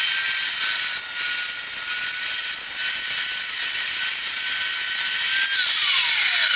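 Evolution metal-cutting chop saw spinning up and cutting through steel tube: a steady high whine over a loud cutting hiss. Near the end the motor is switched off and the whine falls away as the blade winds down, then the sound cuts off abruptly.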